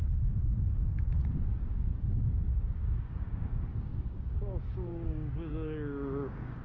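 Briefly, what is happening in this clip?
Wind buffeting the microphone of a camera on a moving bicycle, a steady low rumble.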